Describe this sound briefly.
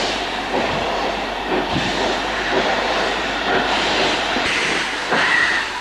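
Steam locomotive working hard as it draws past, with heavy exhaust beats and hissing steam blowing from around its cylinders.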